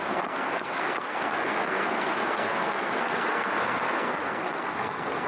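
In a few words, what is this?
applause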